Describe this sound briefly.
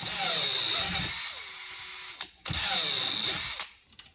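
Cordless drill boring into a block of HDPE plastic.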